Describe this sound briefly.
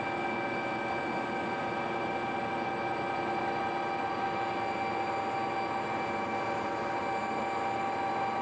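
Helicopter cabin noise in flight, heard from inside: a loud, steady drone with several steady whining tones from the machinery.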